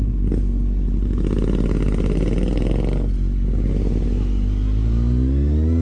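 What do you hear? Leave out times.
Kawasaki Z750 inline-four motorcycle engine under way, revving up through the gears.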